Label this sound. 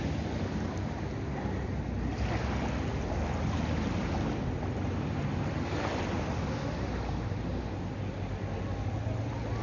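waves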